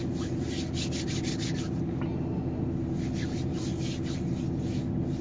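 Bare hands rubbing briskly together against the cold, in spells of quick scraping strokes, over the steady low hum of the car.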